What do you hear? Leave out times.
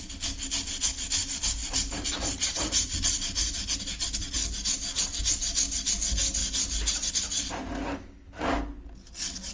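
A brush scrubbing a rusty cast-iron sad iron sitting in a tray of liquid, in rapid, steady back-and-forth strokes.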